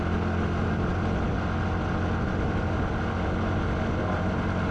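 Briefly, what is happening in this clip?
Motorcycle engine running steadily while riding, a constant low hum.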